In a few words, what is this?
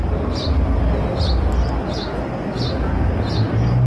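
house sparrow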